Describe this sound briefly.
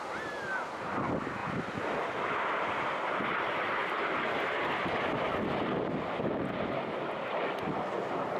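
Red Arrows' BAE Hawk T1 jets flying past in formation.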